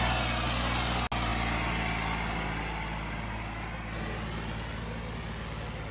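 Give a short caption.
Diesel tractor engine running hard under load in a trolley-pulling contest, a steady labouring note.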